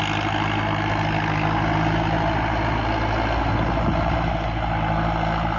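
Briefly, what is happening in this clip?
Diesel farm tractor engines working steadily under load while discing a field, with a continuous rumble of engine noise.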